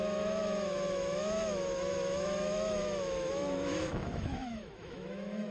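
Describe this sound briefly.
Racing drone's brushless motors and propellers whining, the pitch rising and falling with the throttle.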